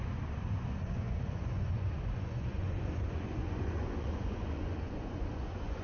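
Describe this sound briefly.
Jet engines of a Turkish Airlines airliner spooling up.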